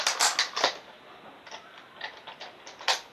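Sharp plastic clicks and rattles from a Nerf blaster being handled: a quick run of clicks in the first second, scattered fainter ticks after, and one loud click about three seconds in.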